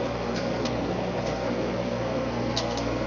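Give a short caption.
Steady mechanical hum with a low drone under it. A few faint ticks and two brief high squeaks sound over it.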